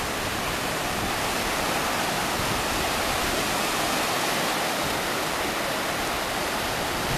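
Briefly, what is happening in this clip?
Steady rushing of sea surf breaking on a sandy beach, mixed with wind on the microphone.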